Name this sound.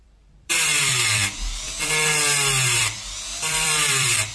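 rotary tool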